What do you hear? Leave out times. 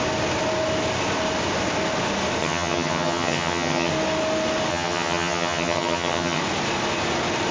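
Pilot-scale fourdrinier paper machine running: a steady, loud wash of machinery noise with a few steady hums held under it, unchanging throughout.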